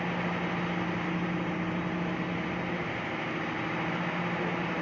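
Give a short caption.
Steady aircraft engine drone: a constant rushing noise with a low hum underneath, starting abruptly and holding on without change.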